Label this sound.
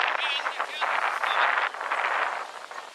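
crowd voices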